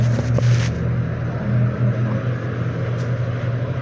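A steady low machine hum, unchanging throughout, with rustling and knocks from handling in the first second.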